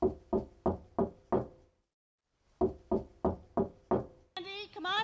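Someone knocking on a door: five quick knocks, a pause of about a second, then five more, before a woman's voice calls out.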